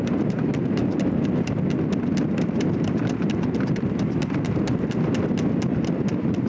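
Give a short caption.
A racing horse's hooves clip-clopping in a rapid, even beat on a paved road at a fast trot as it pulls a two-wheeled tanga cart, over a steady low rumble.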